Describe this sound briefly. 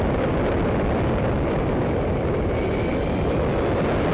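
Steady, loud wind rush on the onboard camera of a Lightning electric racing motorcycle at speed.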